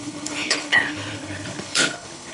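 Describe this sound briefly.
A metal ladle scooping steamed green-lipped mussels from a pot and setting them on a plate: sharp clinks and knocks of shells and ladle against pot and plate, about ten of them at irregular intervals.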